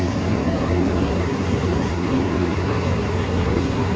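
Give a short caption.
Hydraulic double-press hay baler running steadily under power.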